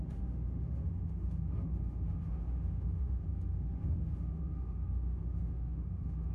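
Ferry engine running steadily, a deep rumble with a faint whine above it, with rushing water along the hull in rough seas.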